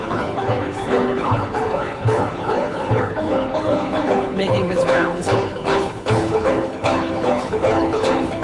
neoscenes: banjo in the background